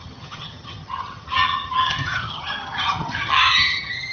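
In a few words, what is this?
puppy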